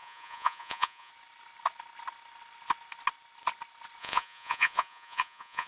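Scattered light clicks and knocks, irregularly spaced, from an iron being handled on an ironing board, over a faint steady high hum; the footage is sped up.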